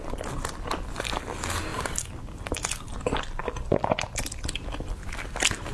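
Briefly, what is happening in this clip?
Close-miked chewing and biting of a soft baked raisin cake: irregular wet clicks and smacks of the mouth, with the crinkle of a thin plastic cake liner being peeled back.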